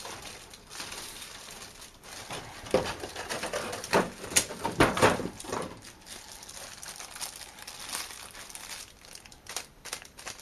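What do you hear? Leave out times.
Crinkly packaging being handled and unwrapped.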